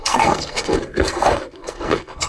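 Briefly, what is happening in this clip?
Close-miked biting and crunching of frost-covered frozen ice balls, with chewing between bites.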